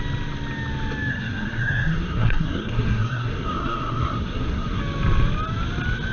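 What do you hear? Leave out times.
Fire apparatus siren in a slow wail.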